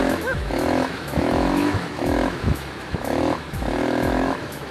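ATV engine running as the quad is ridden over a bumpy dirt track. The engine sound comes and goes about five times, each for roughly half a second, over a rumble with knocks.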